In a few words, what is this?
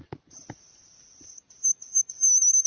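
hazel grouse call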